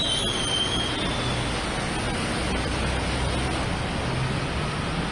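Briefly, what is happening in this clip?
Road traffic driving through flooded streets: a steady wash of engine and tyre-in-water noise with low rumble, and brief horn honks a few times.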